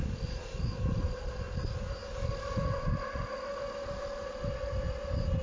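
Crickets chirping in a pulsing rhythm of about three high chirps a second, over a steady low hum, with wind buffeting the microphone.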